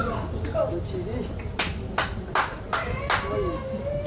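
Five sharp hand claps in an even rhythm, a little under three a second, starting about two seconds in, over faint voices in the room.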